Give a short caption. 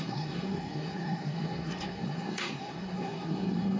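Country Smokers Traveler pellet grill running, its fan giving a steady hum with a constant whine.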